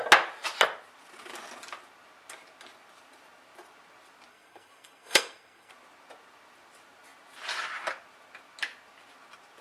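Sharp clicks and knocks of 3D-printed plastic featherboards being shifted and set on a wooden router-table fence, and of a wooden board being laid on the table against them. They come in a quick cluster near the start, a single sharp knock midway, and a few more near the end.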